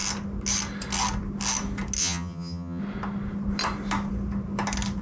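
Ratcheting driver clicking in short strokes, about two a second, then more sparsely, as a small T20 Torx screw is turned in. The screw is slow to snug up.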